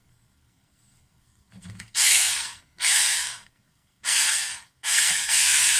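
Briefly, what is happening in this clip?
Cordless drill-driver driving a screw into the reel on a speargun.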